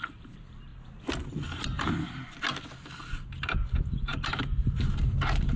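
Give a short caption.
Socket ratchet clicking and metal parts clinking as seat-bracket bolts on a garden tractor are worked loose.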